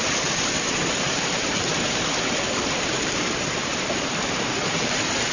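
Water gushing steadily from a plastic pipe spout and splashing onto rocks, running over a person's face and hands held under the flow.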